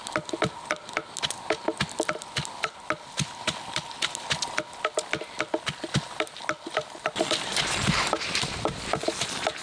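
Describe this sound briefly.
Open wood fire crackling under squid cooking on a flat hot stone, with many sharp irregular pops and crackles.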